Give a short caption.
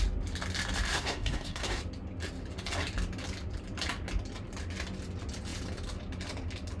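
Foil wrapper of a 2020 Panini Select football card pack crinkling and tearing as it is ripped open by hand.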